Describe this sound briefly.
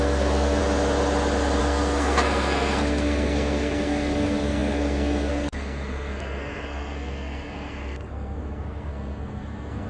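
Motor vehicle traffic sounds.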